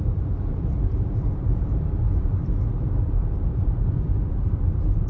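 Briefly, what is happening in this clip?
Steady low rumble of a car driving at road speed, heard from inside the cabin: tyre, road and engine noise.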